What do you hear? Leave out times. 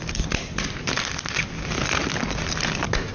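Dyed gym chalk blocks being crushed and crumbled: a steady, dense stream of irregular crunches and crackles with no pauses.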